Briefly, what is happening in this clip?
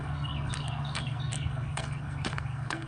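Meat cleaver chopping through a paddlefish carcass on a round wooden chopping block: irregular sharp knocks, some coming in quick clusters.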